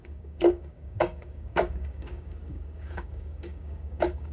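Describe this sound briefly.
Thick slime squeezed, stretched and folded by hand, giving irregular sharp pops and clicks as it is worked.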